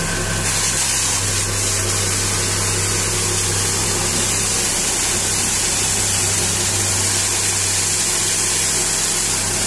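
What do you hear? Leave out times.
High-pressure washer running steadily.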